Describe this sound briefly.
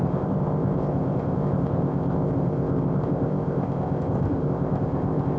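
Steady in-flight cabin noise of a Boeing 747SP, a dense, even rush of engine and airflow noise heard from inside the passenger cabin, unchanging throughout.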